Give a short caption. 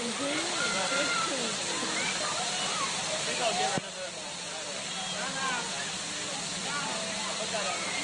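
Water from an overhead fountain curtain falling steadily onto stone paving, a loud, even hiss.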